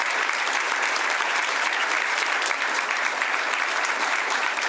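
Audience applauding: many people clapping in a steady, dense patter.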